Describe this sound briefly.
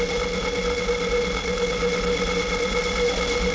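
Homemade noise instrument droning: several steady high and middle tones over a dense hiss.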